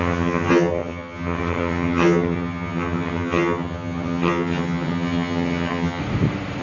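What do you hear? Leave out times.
Excavator dropping a bucket of soil and rock into a light Mitsubishi dump truck's bed over running diesel engines.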